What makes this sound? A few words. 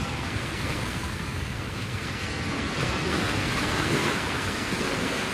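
ocean waves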